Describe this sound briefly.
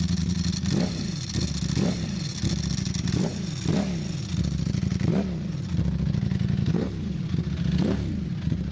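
Ducati Streetfighter V4 Lamborghini's V4 engine revved over and over through its exhaust, each blip rising and falling in pitch.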